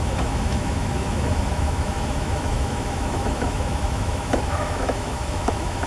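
Steady low background rumble of distant traffic, with a few faint clicks.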